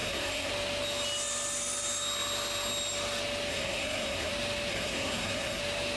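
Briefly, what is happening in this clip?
Sliding-table table saw running steadily, its motor and spinning blade giving a constant whine over a dense hum.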